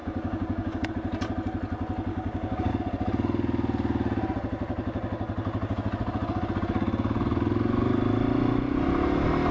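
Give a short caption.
Yamaha XT250's air-cooled single-cylinder four-stroke engine idling steadily.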